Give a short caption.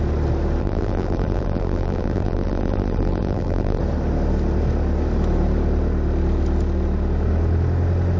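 Piper Cherokee 180's four-cylinder Lycoming engine and propeller running at low power while taxiing, a steady drone heard from inside the cockpit.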